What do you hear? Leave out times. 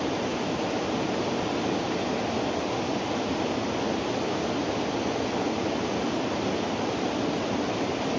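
Steady rush of river water flowing over a riffle.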